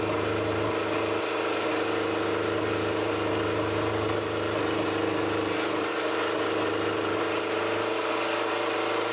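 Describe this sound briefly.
Racing speedboat Predator's engine running at a steady speed.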